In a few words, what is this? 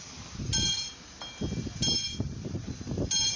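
crossing bell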